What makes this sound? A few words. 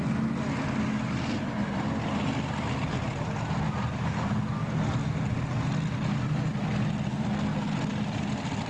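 tractor engine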